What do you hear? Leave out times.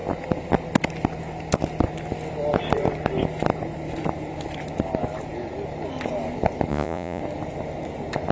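A steady vehicle engine hum under indistinct voices.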